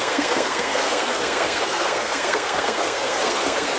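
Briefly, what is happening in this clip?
Waterfall: a steady, unbroken rush of falling water, hissy and bright, with little low rumble.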